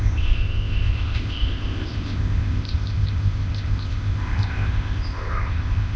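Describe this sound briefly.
Outdoor ambience.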